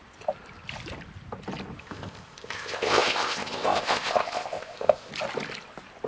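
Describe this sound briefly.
Water splashing and sloshing around a canoe, with scattered knocks and clicks from handling in the boat.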